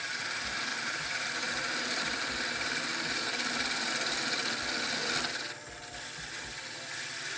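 Wood lathe running while a detail gouge cuts a spinning spindle blank, a steady hiss of the tool shaving the wood over the lathe's low hum. The cutting hiss eases off about five and a half seconds in and builds again near the end.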